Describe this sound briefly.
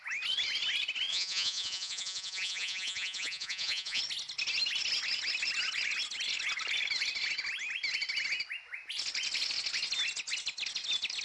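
Bird-lure recording of the kind bird catchers play to draw birds in: a dense, busy chorus of small birds' high chirps and twitters, many birds calling over one another, with two brief breaks.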